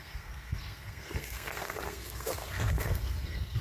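Footsteps of a person walking over dry grass and loose dug soil: a few irregular steps, the loudest about three seconds in.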